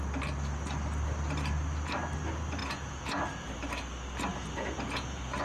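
Light, irregular clicks and knocks, roughly one a second, from hands working on the old truck's rusted cab and its fittings.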